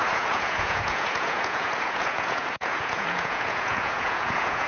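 Audience applauding steadily in an auditorium, a dense even clapping, with a momentary break a little under three seconds in.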